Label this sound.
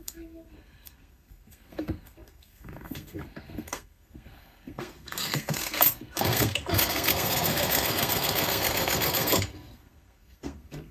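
sewing machine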